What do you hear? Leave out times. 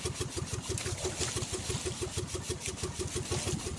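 Engine of a motorized outrigger banca (fishing boat) running steadily with a rapid, even putter.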